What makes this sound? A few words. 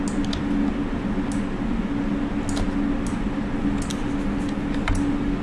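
clicks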